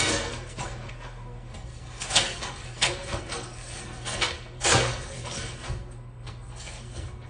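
Metal baking pan and oven rack clattering and scraping as a loaf is worked into an open oven, about six short knocks over several seconds, over a steady low hum.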